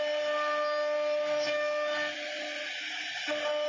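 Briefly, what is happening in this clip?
CNC router spindle running with a steady high whine while its bit cuts a carved relief into a wooden panel.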